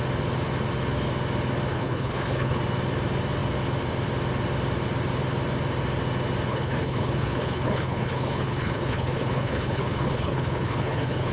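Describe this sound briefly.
Fire engine's engine running steadily at pumping speed to drive its pump.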